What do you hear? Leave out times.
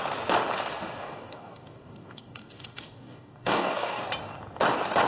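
Handgun shots at steel targets: about twenty shots in uneven strings with short pauses between.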